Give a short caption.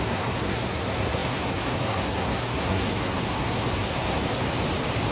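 Creek water rushing fast over rocks and small rapids, a steady, even rush.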